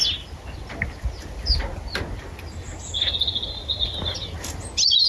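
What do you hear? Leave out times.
Small songbirds chirping and twittering in short bursts, some phrases fast and chattering.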